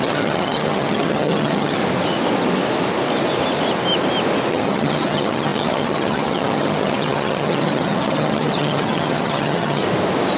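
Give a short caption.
Wild birds calling over a steady background of outdoor noise.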